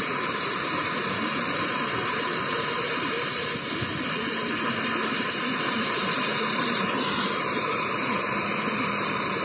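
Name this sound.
brazing torch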